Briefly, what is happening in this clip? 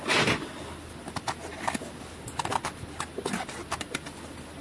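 A hand sprayer hissing as it sprays onto a perforated bicycle disc brake rotor held over a tub, with liquid pattering and dripping into the tub.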